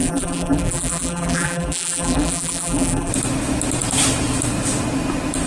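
Computer keyboard clicking in short, irregular clusters of quick keystrokes, over a steady low hum.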